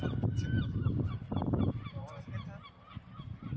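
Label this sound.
bird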